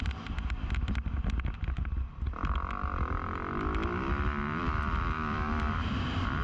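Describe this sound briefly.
Dirt bike engine revving up and down repeatedly as the bike is ridden, over heavy wind buffeting on the microphone.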